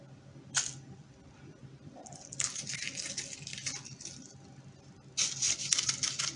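Fingers rustling and scratching through dry grated coconut in a plastic bowl, in two spells of soft, crackly rustling, with a single click about half a second in.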